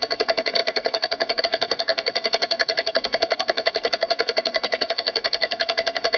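Rapid, evenly spaced clicking, about eleven clicks a second, in a steady mechanical rhythm.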